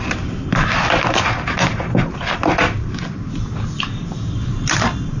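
Irregular light clicks and taps as the fabric and needle area of a small sewing machine are worked by hand, with no steady motor running.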